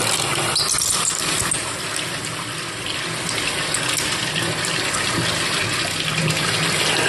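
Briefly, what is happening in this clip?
Miniature Saxonette-style toilet flushing hard.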